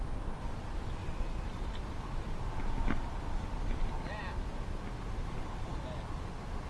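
Steady low rumble of wind on the microphone, with a single click about three seconds in and a brief faint voice just after four seconds.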